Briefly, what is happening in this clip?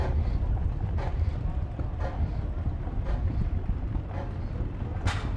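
Golf cart riding along a dirt lane: a steady low rumble.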